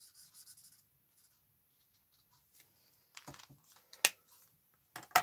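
Stampin' Blends alcohol marker nib rubbing on cardstock in faint, quick strokes about five a second, stopping about half a second in. Several sharp clicks follow near the end.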